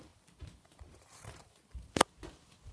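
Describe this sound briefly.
Handling noise from a phone being moved and carried: irregular rustles, clicks and knocks.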